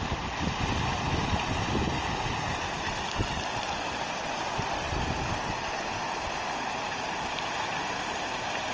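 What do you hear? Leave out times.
Water gushing up through a sinkhole in broken street asphalt, a steady rushing and bubbling.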